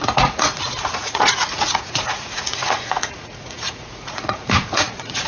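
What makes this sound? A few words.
paper punch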